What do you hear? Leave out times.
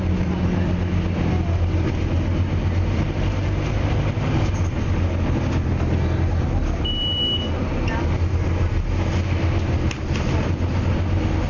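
Scania OmniCity double-decker bus's engine running as the bus drives, heard from the upper deck.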